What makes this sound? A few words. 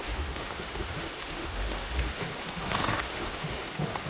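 water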